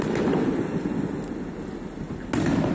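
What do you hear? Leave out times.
Aerial firework shells bursting.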